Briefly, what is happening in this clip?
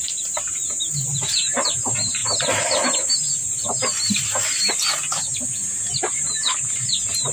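Chickens clucking and small birds chirping in short calls.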